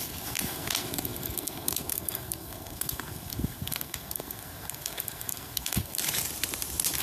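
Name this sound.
campfire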